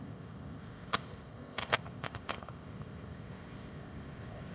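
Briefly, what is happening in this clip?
Sharp taps and clicks of a knife against a plastic cutting board as a mushroom is cut.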